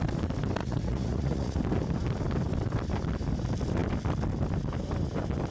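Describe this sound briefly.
Heavy, steady wind rush and buffeting on the microphone of a camera riding a zip wire at speed.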